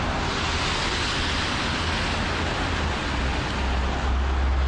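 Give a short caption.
City street traffic.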